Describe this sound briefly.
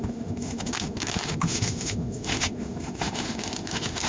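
Clear plastic zip bag crinkling and rustling as it is handled, with irregular sharp crackles.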